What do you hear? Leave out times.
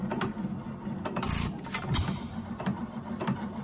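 Antique hit-and-miss engine running on its own.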